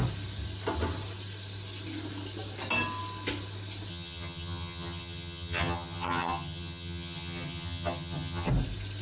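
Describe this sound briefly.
Dishes and utensils clinking and knocking as they are handled, about a dozen separate clinks spread out with gaps between them.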